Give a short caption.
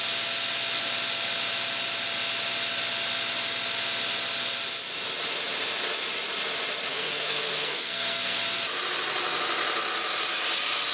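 Belt grinder running with a forged Damascus steel hatchet head pressed against the belt: a steady, loud grinding hiss over the motor's hum.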